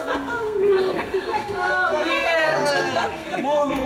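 Several people chattering over one another in a large room, with one voice rising high and excited a little past two seconds in.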